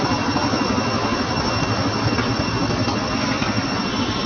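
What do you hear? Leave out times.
Steady low rumble and hiss of background noise, with a few faint, steady high-pitched tones over it.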